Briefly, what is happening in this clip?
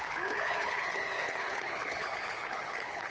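Audience applauding after a brief hush.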